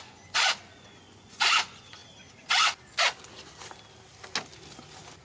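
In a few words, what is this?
scraping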